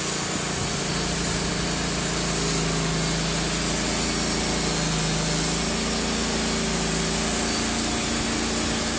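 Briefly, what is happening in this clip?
Wood-Mizer LT15 portable bandsaw mill running: the engine pulls the band blade through a squared log.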